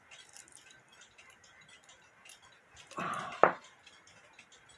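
Hubert Herr cuckoo clock movement being worked by hand: faint light clicks from its levers, then a brief rustle and one sharp click about three and a half seconds in.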